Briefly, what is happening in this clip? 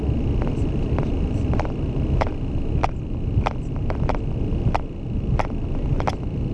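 Loud, steady in-cabin drone of a Beechcraft King Air 200's twin turboprops, with a steady high whine above the low rumble.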